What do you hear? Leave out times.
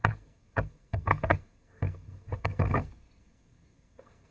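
A series of short, irregular knocks and clatter.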